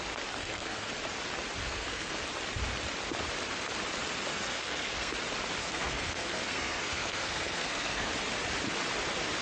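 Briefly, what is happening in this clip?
Steady rain falling, an even hiss of drops with a few sharper drop ticks now and then.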